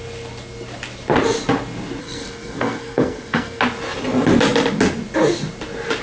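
Hollow plastic basket knocking and scraping on a wooden table top: a run of irregular clunks and bumps, the loudest a little past halfway.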